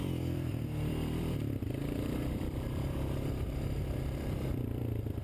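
Honda TRX350 FourTrax ATV's single-cylinder four-stroke engine under throttle, rising in pitch as it accelerates at the start, then running at a steady speed.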